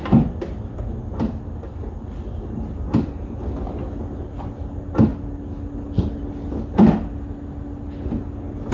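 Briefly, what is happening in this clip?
Mobility scooter's tiller adjustment lever and tiller pivot: a series of separate clicks and clunks as the lever is worked and the tiller is moved and latched.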